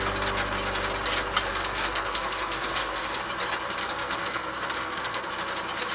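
Tractor engine running steadily under a fast, even mechanical clatter from the towed seedling transplanter as it lays mulch film and plants.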